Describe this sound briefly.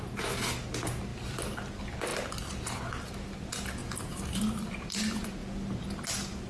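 Close-up chewing of a soft, cheesy meat-floss bun: wet mouth smacks and sticky clicks, irregular and frequent.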